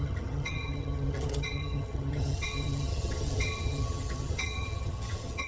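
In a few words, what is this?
diesel locomotive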